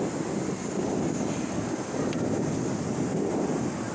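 Wind buffeting the microphone, in an uneven, gusting rumble, over a steady high hiss. A single faint click comes a little past two seconds in.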